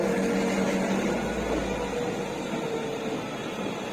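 A steady background hum with a faint hiss, slowly growing quieter, after the last word of speech right at the start.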